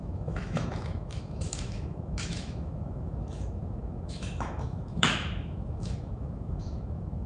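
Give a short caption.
Footsteps crunching on rubble and debris underfoot, irregular steps with a few louder crunches, over a steady low rumble.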